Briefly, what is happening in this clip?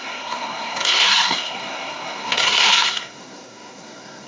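Automatic pet feeder dispensing dry kibble.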